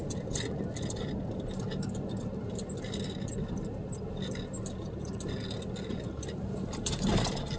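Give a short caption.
Inside a moving vehicle's cabin: a steady low hum of the running vehicle, with light metallic jingling and small rattles from loose things in the cabin.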